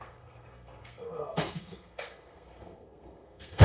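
Scattered knocks and clunks of someone rummaging for tools off camera, ending in one sharp bang near the end.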